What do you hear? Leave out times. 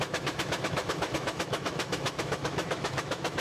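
An engine running with rapid, evenly spaced sharp exhaust beats. Its tone changes a few times along the way.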